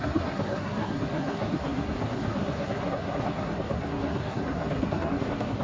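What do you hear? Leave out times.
Caterpillar D5G LGP crawler dozer's six-cylinder turbodiesel running under load as the blade pushes dirt, with a wavering whine over the engine note.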